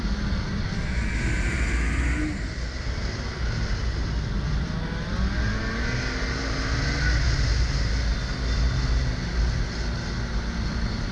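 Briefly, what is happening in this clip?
Snowmobile engine running under way, its pitch rising and falling several times as the throttle changes, over a steady rush of noise.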